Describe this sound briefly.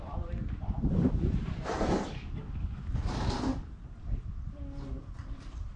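Indistinct voices over wind rumbling on the microphone.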